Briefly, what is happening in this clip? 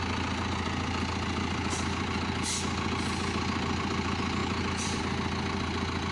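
John Deere 6115M tractor's diesel engine running steadily at low revs while the tractor drives slowly over a forest track.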